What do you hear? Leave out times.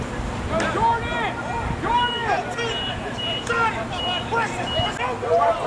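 Several men's voices shouting and calling out at once across an open football field, overlapping and unclear, with no single speaker standing out.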